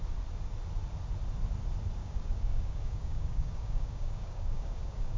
Dorridge, West Midlands, UK - Garden 12
3 minute recording of my back garden recorded on a Yamaha Pocketrak